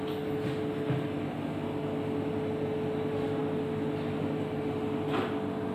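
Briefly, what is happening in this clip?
Steady hum of cooling machinery, holding several even tones.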